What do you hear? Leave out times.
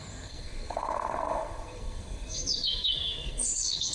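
Songbirds singing, with quick high chirps and descending whistled phrases in several bursts.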